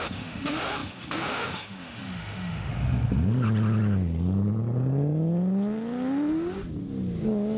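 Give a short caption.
Highly tuned Corvette Z06 V8, billed as 2000 hp, accelerating hard in several separate clips: the engine pitch climbs, drops sharply at gear changes and climbs again.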